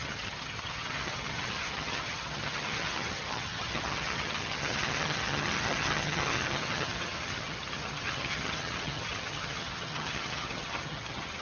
Rue de l'Église, Chindrieux, France - Bananier
Feuilles de bananier dans le vent, ici les feuilles des bananier sont souvent en lambeaux et en partie sèches nous sommes loin du cliat tropical humide, elles sonnent d'une manière particulière dans le vent en se frottant les une contre les autres.
France métropolitaine, France